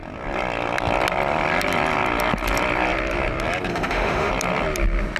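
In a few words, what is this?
motorcycle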